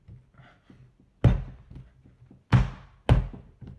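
A ball of pizza dough slapped down onto a marble slab three times, a dull thud each time, the last two close together, with quieter handling sounds between: the dough being kneaded by slapping and stretching to give it elasticity.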